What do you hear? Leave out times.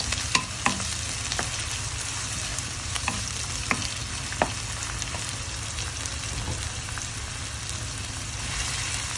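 Garlic, onion and ginger sizzling in hot oil in a nonstick wok, stirred with a wooden spatula that scrapes and taps the pan.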